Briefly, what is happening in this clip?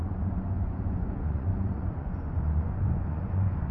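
Road traffic on a busy multi-lane city street.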